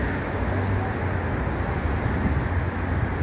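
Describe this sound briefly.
Steady city road-traffic noise: a continuous low rumble of car engines and tyres.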